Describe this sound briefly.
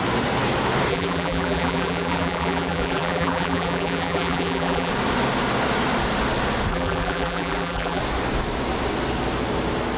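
Steady, loud rushing noise with a low hum underneath.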